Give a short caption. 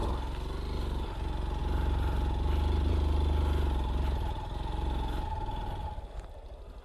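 Honda XR190 single-cylinder motorcycle engine running on a rough off-road track, rising and falling in loudness.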